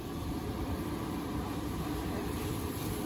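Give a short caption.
Steady low roar of a commercial gas burner under a large steel wok, with a steel ladle stirring a thin schezwan soup base in the wok.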